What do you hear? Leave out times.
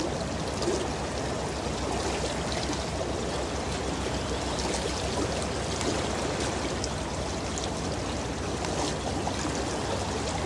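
Steady wash of river water lapping and splashing at the shore, with a low rumble underneath.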